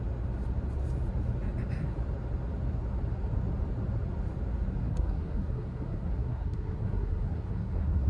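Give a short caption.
Skoda Kodiaq SUV driving at speed, heard from inside the cabin.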